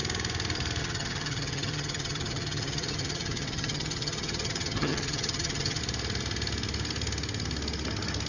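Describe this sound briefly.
Massey Ferguson MF 14 garden tractor's engine running steadily under heavy load while pulling a weight sled, the tractor struggling to get traction.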